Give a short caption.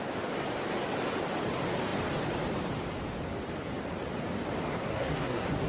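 Sea surf breaking and washing over a rocky shore.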